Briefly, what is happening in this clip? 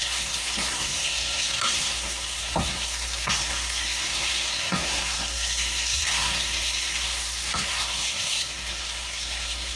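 Shrimp and sliced garlic sizzling in oil in a frying pan, a steady hiss.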